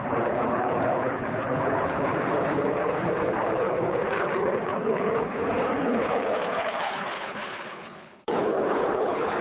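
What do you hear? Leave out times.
Military jet aircraft engine noise as display jets pass overhead.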